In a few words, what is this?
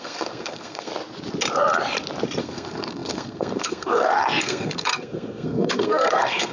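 post-hole digger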